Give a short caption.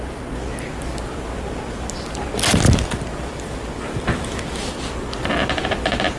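Handling sounds of a smartphone being held and tapped: scattered taps and clicks.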